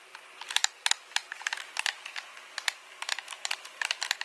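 Buttons and sticks of an Xbox Elite controller clicked and pressed right up against the microphone in ASMR style: an uneven run of sharp plastic clicks, several a second.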